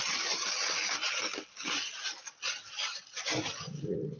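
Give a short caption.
Thin plastic bag crinkling and rustling as it is handled, with many small crackles.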